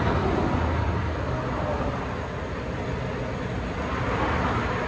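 Freeway traffic passing close by: a steady rush of tyre and engine noise with no clear pauses.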